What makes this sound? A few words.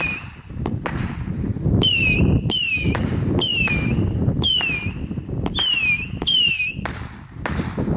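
firecracker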